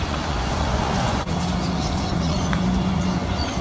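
Steady low outdoor rumble with a steady low hum in the middle, and a single sharp click about one and a half seconds in.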